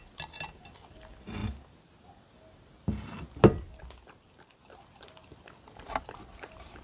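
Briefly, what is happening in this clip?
A puppy licking and chewing cucumber scraps off a ceramic plate, in wet irregular bursts, with a few louder knocks.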